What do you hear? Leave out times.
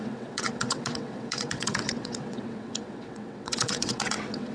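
Typing on a computer keyboard: short bursts of quick keystrokes separated by brief pauses.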